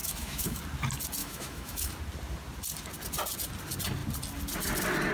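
Light, scattered clicks and taps of hands handling a spice shaker and seasoned fish on a wooden cutting board. About four and a half seconds in, a steady hiss rises from the lit gas camp stove and its pan of melted butter.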